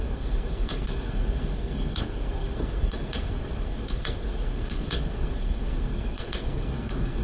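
Front-panel push buttons on an Ascon Tecnologic K39 PID temperature controller clicking faintly as they are pressed to step through its menu: about a dozen short, sharp clicks, several in quick pairs.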